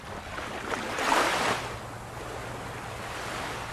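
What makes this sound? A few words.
ocean waves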